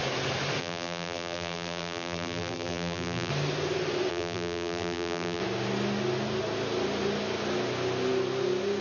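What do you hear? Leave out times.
2010 Chevrolet Suburban's 6.0L V8, running on natural gas, working hard under load on a chassis dyno, its note holding and shifting in steps.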